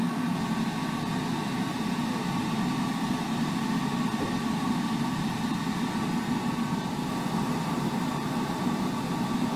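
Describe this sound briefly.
Dry abrasive blasting in a sandblast cabinet: compressed air and 100-grit garnet sand blasting from the gun onto a rusty steel motorcycle frame, a loud steady hiss with a steady hum beneath. The blast is stripping the rust back to bare steel before powder coating.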